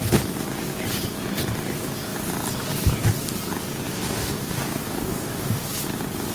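Chinchilla kitten purring steadily, with a few low thumps.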